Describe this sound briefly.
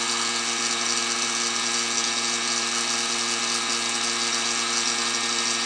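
A vacuum pump and a heat gun running together, a steady hum under an even blowing hiss. The pump holds suction under the heated plastic sheet, drawing it down over the mould.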